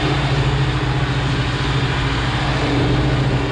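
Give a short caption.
Krone BigX 680 forage harvester chopping maize, with the tractor pulling the trailer alongside: a loud, steady machine drone.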